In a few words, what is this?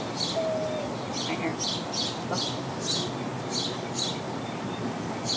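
bird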